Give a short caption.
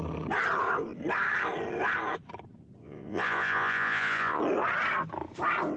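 A string of edited big cat roars and snarls, made as jaguar sounds.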